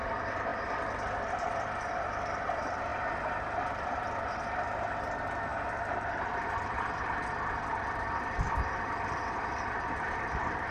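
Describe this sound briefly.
Heavy diesel machinery of a sheet-piling rig, a crawler crane and its pile-driving power unit, running steadily with an unchanging engine drone.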